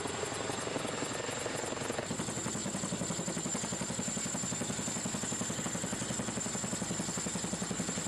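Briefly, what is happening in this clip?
Boeing CH-47 Chinook tandem-rotor helicopter hovering close overhead with a sling load: a steady, rapid beat of the rotors over a continuous high whine from its turboshaft engines.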